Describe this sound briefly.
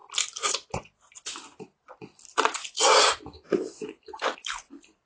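Close-miked wet chewing and biting of soft, sauce-glazed meat pulled off the bone, in irregular smacking bursts.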